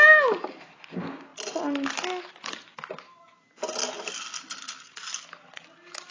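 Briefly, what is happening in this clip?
A girl's drawn-out exclamations over light clicking and crinkling as small hard candies are tipped from a plastic wrapper into a plastic toy candy dispenser.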